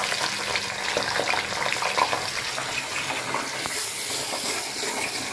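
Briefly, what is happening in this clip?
A few sharp clinks of a metal ladle against a steel kadai.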